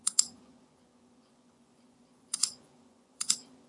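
Three computer mouse clicks, each a quick press-and-release pair, picking letters on an on-screen keyboard: one just after the start and two more close together near the end, over near silence.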